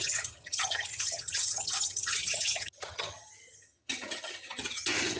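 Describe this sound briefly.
Tap water running into a plastic tub of soaking brass and silver vessels, with a hand swishing the water.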